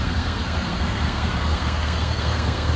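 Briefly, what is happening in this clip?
1931 Ford Model A's four-cylinder flathead engine idling steadily, a low even rumble with no revving.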